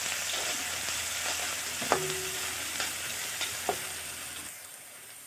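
Sliced onions and garlic sizzling in hot mustard oil in an iron kadai, stirred with a slotted spoon that knocks against the pan a few times; one knock, a little after one and a half seconds in, rings briefly. The sizzle dies down about four and a half seconds in.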